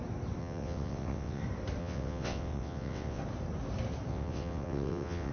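Domestic pigeons cooing faintly over a steady background hiss, with a few short clicks; the sharpest click comes a little before halfway.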